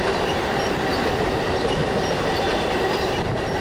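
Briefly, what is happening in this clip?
Amtrak diesel passenger train passing close by. A steady low engine drone comes first as the locomotives approach.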